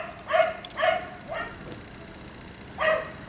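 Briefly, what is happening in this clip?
Black Labrador retriever barking: a quick run of about five barks.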